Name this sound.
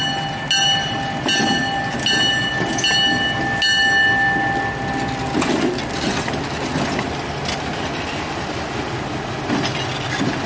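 diesel locomotive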